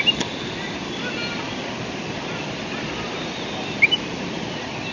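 Steady outdoor background hiss with a few short, high bird chirps: a pair about a quarter second in and another about four seconds in.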